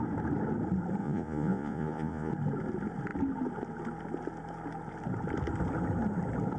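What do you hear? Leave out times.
Steady muffled underwater rushing noise picked up by a camera in a waterproof housing.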